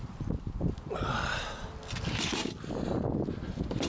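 Handling noise around a hard plastic cooler in a bike cargo trailer: a few knocks and clatters, with a short rushing sound about a second in.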